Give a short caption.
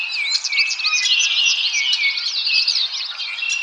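Chorus of songbirds, many short chirps and trills overlapping continuously with no low sound beneath them.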